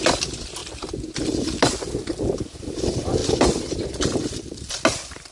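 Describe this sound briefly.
A hand axe chopping into a living tree branch.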